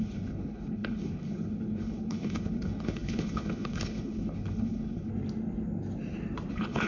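A handlebar mount and its packaging being handled: faint rustling and scattered light clicks, with a sharper clatter about seven seconds in, over a steady low hum.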